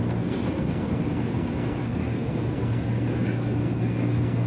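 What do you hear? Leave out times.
Steady running noise heard inside a moving ex-JR 205 series electric commuter train, a constant low hum over an even rumble.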